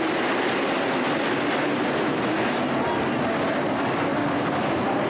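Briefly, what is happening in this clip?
A pack of dirt-track modified race cars running together, their V8 engines making a loud, steady, dense din inside a domed arena.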